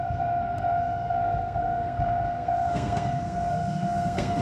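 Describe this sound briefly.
JR Kyushu 787-series electric express train running past at close range, its wheels clattering over the rail joints.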